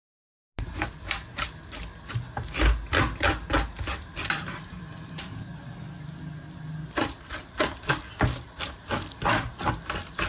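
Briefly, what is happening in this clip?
Metal spoon scraping raw salmon flesh off the fish's skeleton and skin on a baking tray.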